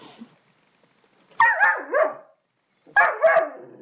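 A dog barking: two loud double barks, the first pair about one and a half seconds in and the second pair about three seconds in.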